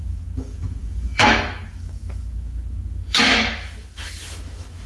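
Two sharp wooden clacks about two seconds apart, each ringing briefly: a magnet-mounted wooden grille frame snapping onto the front of a wooden subwoofer cabinet.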